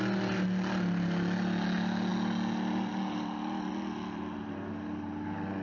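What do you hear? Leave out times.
Inboard racing powerboat engines running at high revs across the water, their pitch rising and falling as the boats accelerate and turn.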